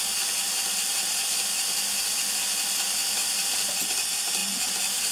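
Small fischertechnik geared electric motors running steadily under infrared remote control, a continuous high whir of motor and gear teeth that cuts off abruptly near the end.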